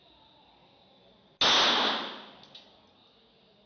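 A single pistol shot, very loud, with an echoing tail that fades within about a second. Two faint clicks follow about a second later.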